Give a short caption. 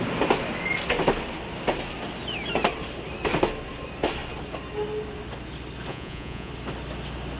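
Excursion train's passenger cars rolling past, their wheels clicking over rail joints in irregular clicks, often in close pairs.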